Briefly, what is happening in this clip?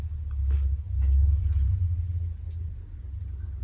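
A steady low rumble that swells and fades, with a few faint soft clicks over it.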